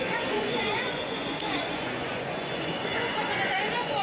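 Indistinct voices of people talking, over a steady background din.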